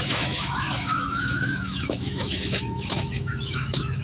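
A bird calls faintly: a wavering note about a second in and a shorter, lower note around three seconds in. Three light, sharp clicks fall among the calls, over a steady low hum.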